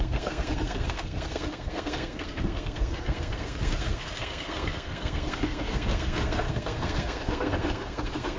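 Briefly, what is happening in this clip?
Mountain bike ridden down a dirt trail: a steady low rumble of tyres on dirt and wind on the microphone, with constant rattling and clicking from the bike.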